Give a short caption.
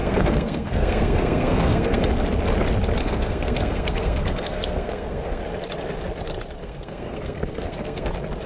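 Mountain bike being ridden fast down a dirt trail: a steady rush of wind over the microphone and tyre noise, with scattered rattles and knocks from the bike.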